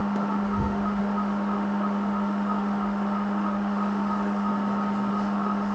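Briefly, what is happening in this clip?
Semolina-and-egg batter fritters deep-frying in hot oil in a cast-iron karahi, a steady sizzle, under a constant electrical hum that is the loudest sound.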